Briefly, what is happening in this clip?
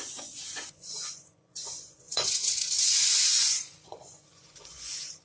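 Dry, roasted coriander seeds rattling and scraping in a pan as a wooden spatula stirs them in repeated short strokes.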